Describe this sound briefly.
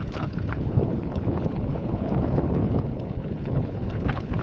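Mountain bike ridden fast down a dirt trail: wind rushing over the microphone, tyres on dirt and the bike rattling over bumps with many sharp knocks.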